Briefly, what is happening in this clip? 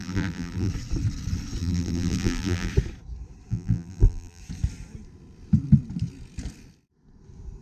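Mountain bike being ridden on a dirt trail.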